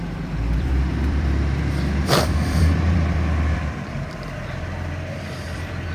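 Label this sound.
garbage truck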